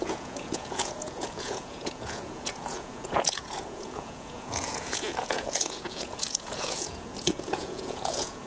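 Close-miked mouth sounds of a person biting into and chewing a grilled, sauce-coated mushroom, with a steady run of irregular wet crackles and crunchy clicks that thicken about halfway through.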